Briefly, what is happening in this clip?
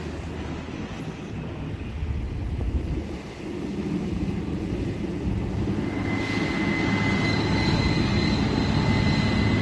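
An engine running steadily.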